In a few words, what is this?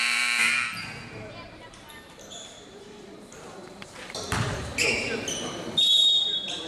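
scoreboard horn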